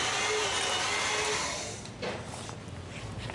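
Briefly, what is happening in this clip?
Hydraulic torque wrench pump running steadily while the wrench builds pressure to break a bolt loose.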